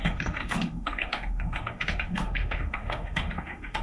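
Typing on a computer keyboard: a quick, steady run of key clicks as a sentence is typed.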